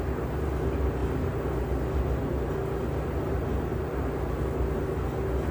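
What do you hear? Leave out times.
LG washing machine running a cycle: a steady low rumble with a constant motor hum.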